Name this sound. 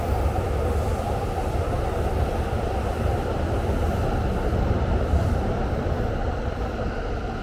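train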